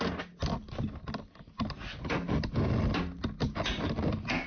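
Camera handling noise close to the microphone: irregular knocks and thuds, then a dense stretch of rubbing and rustling about two seconds in.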